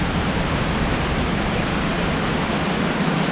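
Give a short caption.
Steady rush of a creek's water tumbling over rocks in a canyon below, an even hiss that does not let up.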